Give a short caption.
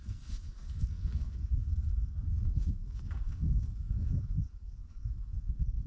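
Wind buffeting the microphone, a heavy uneven rumble.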